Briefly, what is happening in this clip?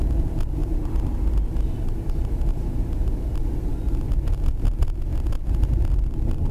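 Mercedes-Benz car driving, heard from inside the cabin: a steady low rumble of engine and road noise.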